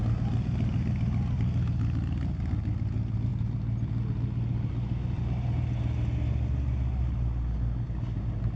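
Car engine running at low revs, a steady low drone that deepens briefly for a couple of seconds past the middle.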